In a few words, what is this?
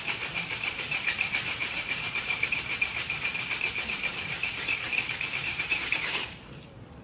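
cocktail shaker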